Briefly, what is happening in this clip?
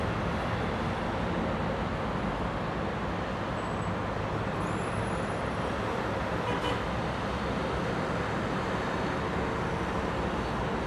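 Steady distant city road traffic: a continuous wash of car and bus engines and tyres from the streets below, with no single vehicle standing out.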